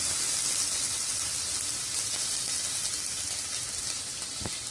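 Chopped onions sizzling in hot mustard oil in a steel pressure cooker, the sizzle slowly dying down. A single click near the end.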